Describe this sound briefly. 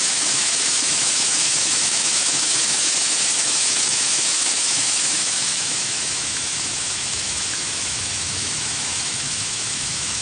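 Sleet and rain falling steadily on the leaves and ground of a forest, a dense even patter of drops.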